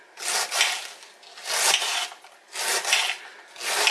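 Kitchen knife slicing through a head of lettuce onto a glass cutting board: four rasping cutting strokes, about one a second.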